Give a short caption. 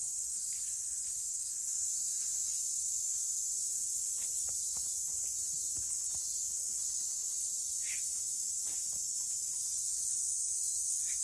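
Outdoor insect chorus.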